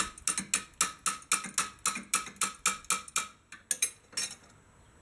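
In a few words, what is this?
ratchet wrench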